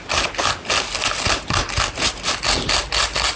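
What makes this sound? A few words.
hairbrush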